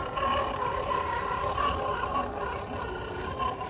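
Element RC Enduro crawler's Hobbywing Fusion 1800kv brushless motor and gearbox whining steadily at low crawling speed, the pitch wavering slightly with the throttle.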